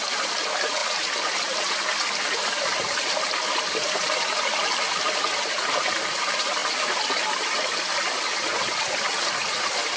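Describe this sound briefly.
Shallow mountain stream trickling steadily over stones, its flow low from drought.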